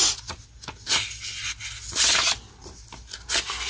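Sheets of scrapbook paper sliding over one another as a stack is leafed through by hand: a few short papery swishes and rustles.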